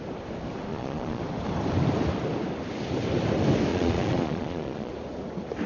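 Rushing water noise like ocean surf, swelling and fading like waves, with one swell about one and a half to three and a half seconds in and another near the end.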